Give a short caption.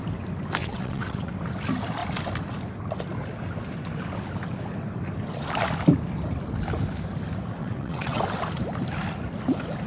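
Wind on the microphone and water sloshing around a small fishing boat at sea, over a steady low rumble, with a few brief noisy swells.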